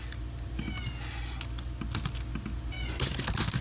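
Computer keyboard keys clicking in irregular bursts as code is typed, busier near the end. A short, high pitched sound comes about a second in and again briefly near the end.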